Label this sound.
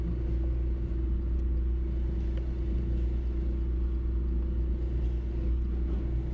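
truck engine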